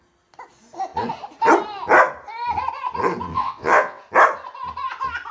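A dog barks several times, and a baby laughs in fits between the barks.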